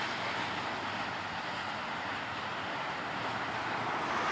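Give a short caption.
Steady roar of freeway traffic passing close by, an even rushing noise from cars and trucks with no breaks.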